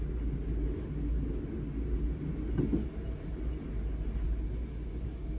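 Inside a moving ÖBB class 4020 electric multiple unit: a steady low rumble of wheels and running gear on the track, with a quick pair of knocks about two and a half seconds in as the wheels pass over a joint in the track.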